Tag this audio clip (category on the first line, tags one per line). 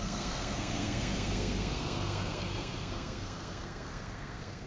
Sound effects > Vehicles
transportation
vehicle